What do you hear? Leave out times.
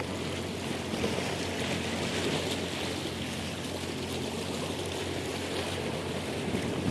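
Jet ski engine running steadily at an even pitch, with water and wind noise over it.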